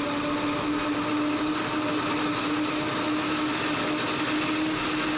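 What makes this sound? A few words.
forage harvester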